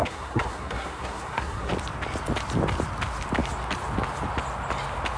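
Running footsteps on a gravel path, about three crunching strides a second, over a steady low rumble.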